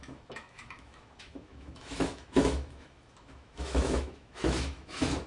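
Rotary cutter drawn along an acrylic ruler through layered cotton fabric on a cutting mat: about five short scraping cutting strokes in the second half, after a few faint clicks of handling.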